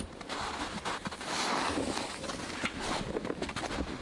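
Footsteps crunching and ploughing through deep snow, an uneven run of crackling steps with a heavier swish about two seconds in.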